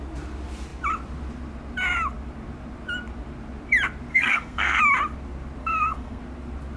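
A month-old puppy whimpering: about seven short, high whines with bending pitch, in ones and twos.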